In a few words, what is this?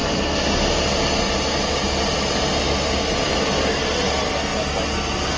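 turbine engine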